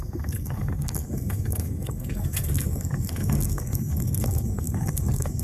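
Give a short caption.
Car driving over a rutted dirt track, heard from inside: a steady low rumble with frequent small knocks and rattles from the bumps.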